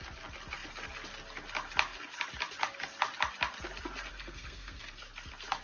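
Acrylic paint being stirred in a plastic food container with the pointed plastic handle of a tint brush: a run of light clicks and scrapes, several a second, as the handle knocks and drags around the tub.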